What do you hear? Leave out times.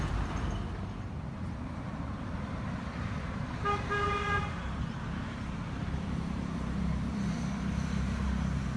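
Steady low engine rumble.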